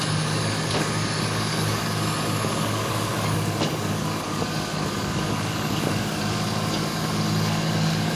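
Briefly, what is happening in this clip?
Diesel engine of a heavy Ashok Leyland 4x4 borewell rig truck running under load on a sandy off-road track.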